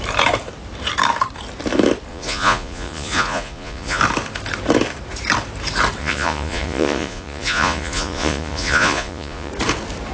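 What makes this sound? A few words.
ice chewing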